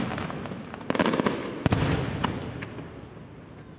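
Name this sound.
fireworks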